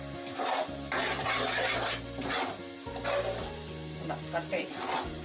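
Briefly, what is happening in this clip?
Sticky jaggery-and-grated-coconut filling being stirred and scraped around a non-stick pan as it cooks down toward a dry filling. The scraping comes in repeated, uneven strokes over a low sizzle.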